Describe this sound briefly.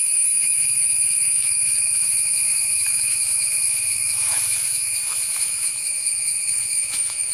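Tropical forest ambience dominated by a steady, high-pitched insect drone from cicadas or crickets, held at a few fixed pitches.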